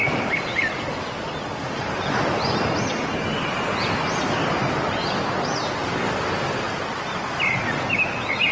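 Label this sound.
water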